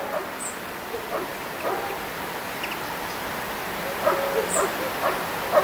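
Short animal calls, a few spread out early on and a quicker run of them in the last two seconds, over a steady background hiss.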